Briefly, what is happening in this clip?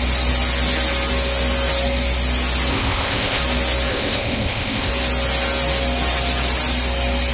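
GTAW (TIG) welding arc hissing steadily over a welding machine's hum during a downhill root pass across an oversized gap.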